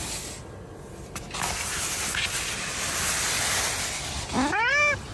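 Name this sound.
cat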